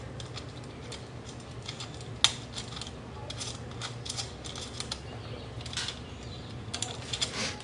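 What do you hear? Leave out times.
Irregular light clicks and taps of hand tools and metal parts being handled while an aluminium radiator guard bracket is fitted to a dirt bike and its bolt is started, with a few sharper clicks now and then.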